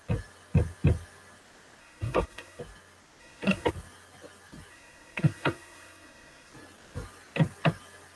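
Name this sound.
clicks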